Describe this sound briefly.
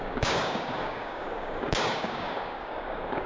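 Firework battery firing its shots in steady succession.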